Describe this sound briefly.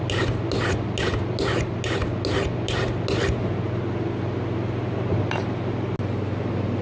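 A hardened steel burnisher stroked hard against a steel cabinet scraper to turn the scraping burr.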